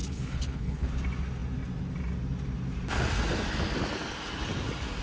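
Steady low rumble of a moving vehicle's engine and road noise. About halfway through it turns rougher and noisier.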